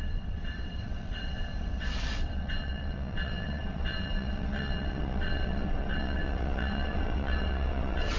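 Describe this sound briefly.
Freight train rolling by, loaded coal hopper cars rumbling on the rails.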